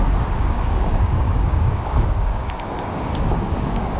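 Steady low outdoor rumble, with a few faint, sharp clicks between about two and a half and four seconds in as a hook is worked out of a small black sea bass's mouth.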